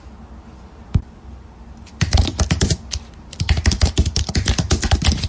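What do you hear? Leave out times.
Computer keyboard typing in bursts of rapid key clicks.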